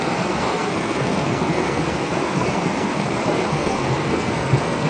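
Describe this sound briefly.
Running water of a hillside stream, a loud, steady rush of flowing water.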